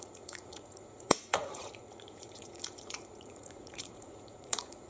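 Metal spoon stirring thick cabbage-and-potato soup in an enamel pot: soft wet squelching with a few sharp clinks of the spoon against the pot, the loudest about a second in and another near the end.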